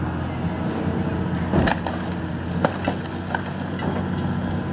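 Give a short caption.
Liebherr R954C high-reach demolition excavator's diesel engine running steadily under hydraulic load.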